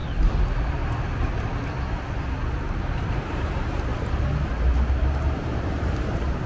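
City street traffic: cars and trucks going past with a steady low rumble and road noise.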